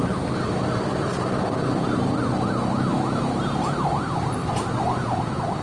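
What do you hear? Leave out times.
Onboard sound of a motorcycle in slow rush-hour city traffic: a steady hum of engines and road noise.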